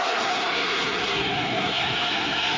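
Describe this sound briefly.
Donaris swing blade sawmill running, its circular blade sawing through a pine log with a steady whine over a hiss.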